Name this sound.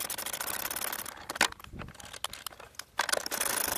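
ratchet wrench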